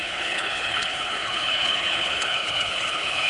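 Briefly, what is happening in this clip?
HO-scale model Metra bilevel train running past on its track, with a steady motor-and-gear whine and scattered clicking of wheels over the rail joints.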